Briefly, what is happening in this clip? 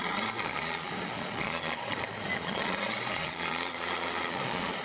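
Nissan Patrol 4x4 engine revving up and down repeatedly under load as it crawls up a rock step, with a high whine gliding above the engine note and occasional knocks.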